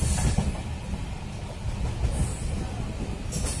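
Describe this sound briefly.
Passenger train coach running along the track, heard from inside at the window: a steady low rumble with wheel clicks over the rail joints, and a few brief high-pitched wheel squeals.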